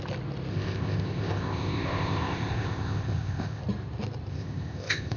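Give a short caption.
Side-cutting pliers snipping through wiring-harness wires: a series of sharp clicks spaced irregularly.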